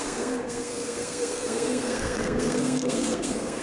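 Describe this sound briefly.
Aerosol spray can of sandable primer hissing as a guide coat is sprayed on, in repeated passes broken by short stops. A low wavering tone sounds now and then underneath.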